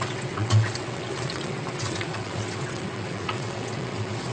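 A hand squishing and turning marinated chicken pieces coated in fried-chicken mix in a metal bowl: soft wet squelches and small clicks, with one louder low thump just under a second in, over a steady low hum.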